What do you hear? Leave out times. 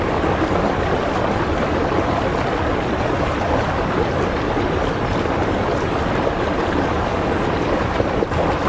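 Steady rushing of running water, even throughout.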